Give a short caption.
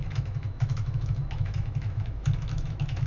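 Typing on a computer keyboard.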